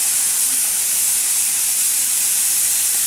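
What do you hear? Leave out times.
Large marinated flap steak (bavette) sizzling loudly on the hot grate of a four-burner gas grill at full heat.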